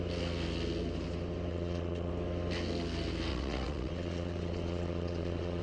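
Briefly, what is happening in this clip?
Nova GTS1500 wood chipper's gasoline engine running steadily.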